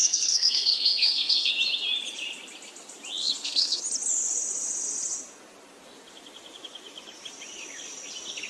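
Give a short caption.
Birds singing outdoors in busy runs of quick rising and falling chirps, pausing and starting again several times.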